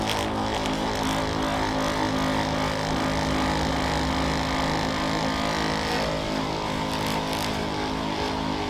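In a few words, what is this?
massage gun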